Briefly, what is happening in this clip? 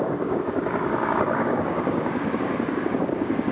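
Bell 214B-1 helicopter flying overhead, its two-bladed main rotor chopping over the turbine.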